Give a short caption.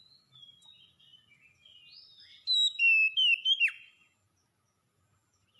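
Oriental magpie-robin (kacer) singing loud phrases of clear whistled notes with sharp downward sweeps.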